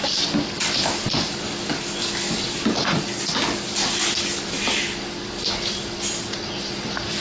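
Irregular scuffs, taps and rustles of people crawling on hands and knees across a tile floor, a few of them louder, over a steady low hum.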